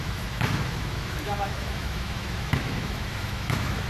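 A basketball bouncing on a concrete court: three separate bounces, about half a second in, near three seconds and just before the end, the first the loudest.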